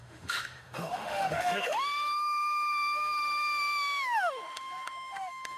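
A baseball bat cracks sharply against a pitch, then a spectator lets out a long, high whoop that holds for about two seconds before sliding down in pitch, with voices of the crowd around it.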